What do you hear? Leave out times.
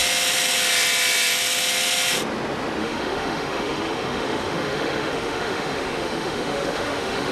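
Small electric motors and gearing of RC model farm machines whining steadily over a constant hiss.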